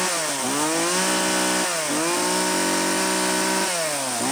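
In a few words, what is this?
chainsaw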